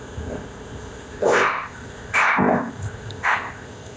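A dog barking three times, about a second apart, the third bark fainter than the first two.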